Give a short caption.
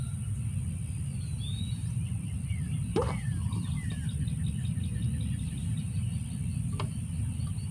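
Outdoor ambience of several birds chirping and trilling over a steady low rumble and a steady high-pitched tone. A few sharp knocks break in.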